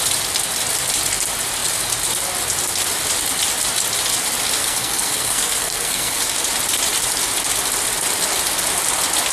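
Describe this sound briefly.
Steady rain falling on a pine tree: an even hiss made of many fine drop ticks, with no change in strength.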